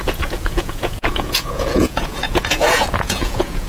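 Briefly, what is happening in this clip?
Close-up eating sounds: several slurps of soup from a spoon, with wet chewing and small mouth clicks in between.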